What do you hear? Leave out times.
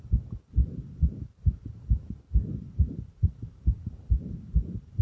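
Fast, strong heartbeat: low thumps repeating in a steady, even rhythm.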